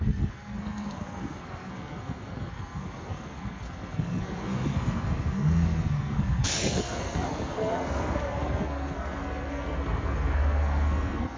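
City street traffic: a steady low engine rumble from passing vehicles. A sudden hiss starts about six and a half seconds in and continues for several seconds.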